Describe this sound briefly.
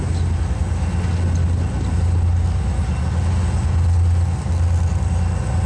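Caterpillar-repowered GP39-2 diesel locomotives approaching at the head of a freight train.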